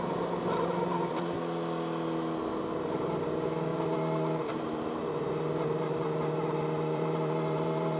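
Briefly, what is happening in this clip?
Yamaha YZF-R6's inline-four engine through an Akrapovic megaphone slip-on exhaust, pulling hard with pitch climbing steadily and dropping sharply at each upshift, several times over.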